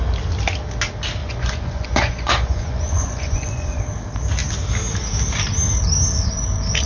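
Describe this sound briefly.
Small birds chirping.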